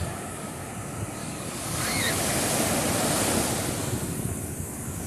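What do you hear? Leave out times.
Ocean surf breaking and washing up the sand close by, with wind buffeting the microphone.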